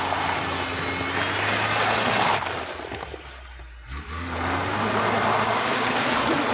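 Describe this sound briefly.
VAZ-2104 (Lada) four-cylinder engine revving hard as the car accelerates on icy snow with its rear wheels spinning and throwing snow, over a steady rushing noise.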